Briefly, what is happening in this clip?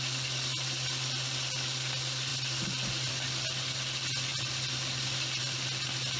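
Food frying in a pan on a stovetop, a steady sizzle, with a steady low hum underneath and a few faint knocks.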